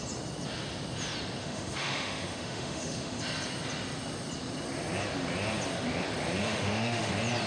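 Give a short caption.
Outdoor ambience of small birds chirping over and over, each a short high downward chirp, over a steady low hum of distant traffic.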